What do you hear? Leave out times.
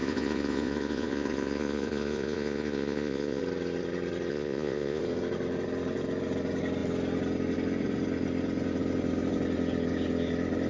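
Mercury 50 hp two-stroke outboard motor running steadily out of the water on its trailer, just started after two years in storage.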